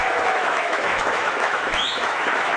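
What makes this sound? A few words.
audience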